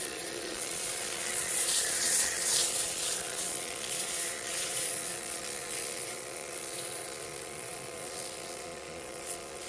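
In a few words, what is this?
pressure washer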